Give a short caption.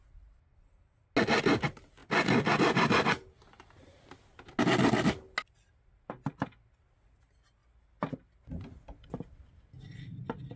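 Abrasive rubbing and rasping on wood in short bursts.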